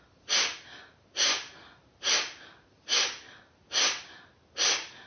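A person doing rhythmic, forceful exhales through the nose, like blowing the nose, about seven short sharp puffs in a row at a little over one a second. This is a rapid-exhale breathing exercise, with each inhale through the mouth coming passively between puffs.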